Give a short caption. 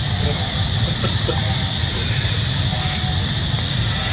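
Steady outdoor background: a constant high-pitched insect drone over a low rumble, with faint murmuring human voices.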